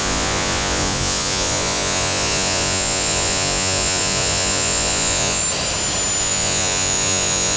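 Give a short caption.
DIY gas turbine engine running at idle, about 26,000 RPM: a steady rushing hiss of air through the compressor.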